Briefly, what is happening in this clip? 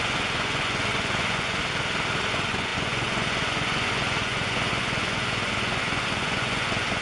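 Loud, steady cabin noise of a HeliJet passenger helicopter in flight: engine and rotor noise heard from inside the cabin, a dense rushing sound with a faint steady whine on top.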